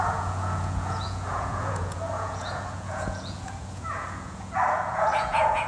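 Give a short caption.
Many dogs barking at once, overlapping almost without pause.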